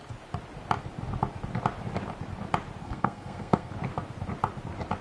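Small screwdriver turning a tiny screw into the plastic arm of a Syma X8W quadcopter to hold on a prop guard, with faint, irregular clicks, about two or three a second.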